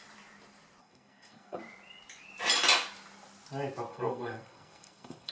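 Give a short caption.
A metal spoon clinking and scraping in a ceramic pot of stew: scattered sharp clinks.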